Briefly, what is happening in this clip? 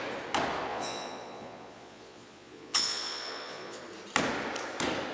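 Throwing knives striking wooden target boards: six or so sharp thwacks at uneven intervals, some with a brief metallic ring from the steel blade, each echoing in a large hall.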